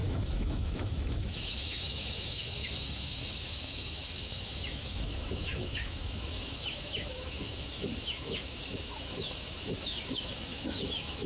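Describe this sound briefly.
Cooking fire crackling with small scattered pops over a steady high hiss. The hiss turns abruptly louder and quieter a few times.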